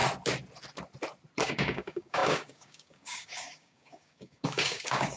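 Cardboard boxes of trading cards being set down and stacked on a glass counter: a series of light thunks and taps, some of them in quick pairs.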